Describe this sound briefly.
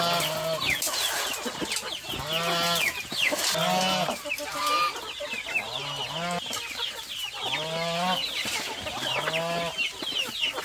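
A flock of chickens clucking around feed.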